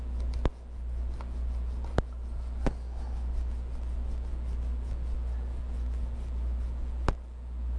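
Vinyl wrap being pressed and picked at by hand, giving four sharp clicks over a steady low hum.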